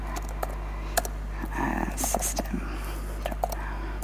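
Computer keyboard typing: scattered, irregular keystroke clicks as a line of code is entered, over a steady low mains hum.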